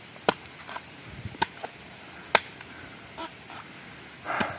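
Machete chopping into the husk of a sprouting coconut: a series of sharp, irregular strikes, about eight in five seconds, the last the heaviest.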